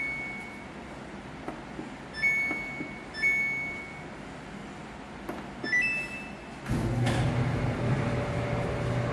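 Samsung electric dryer's control panel beeping at several button presses, then a short rising two-note chime. About a second later the dryer's drum motor starts and runs with a steady hum.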